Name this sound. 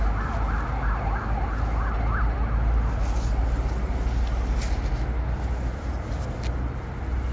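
siren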